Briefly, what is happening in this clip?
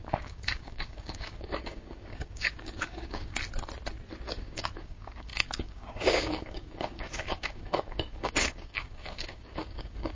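Close-miked eating of beef meatball soup with rice vermicelli: constant wet chewing and mouth clicks.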